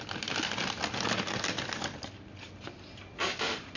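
Plastic packaging crinkling as a pet-snack sachet is handled. There is a dense run of crackly rustling for about two seconds, then two short rustles near the end.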